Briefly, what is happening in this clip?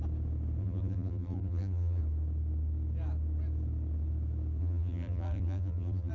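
Party fishing boat running at speed: a loud, steady low engine drone with wind and rushing water.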